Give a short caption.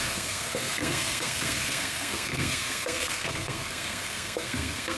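Shredded cabbage, carrot, peas and corn sizzling in an aluminium pan as a wooden spatula stirs and scrapes them, with scattered knocks of the spatula against the pan. The steady hiss is the vegetables softening while their water cooks off.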